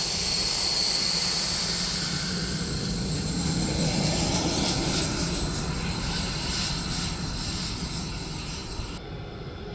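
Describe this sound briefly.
Military jet engines.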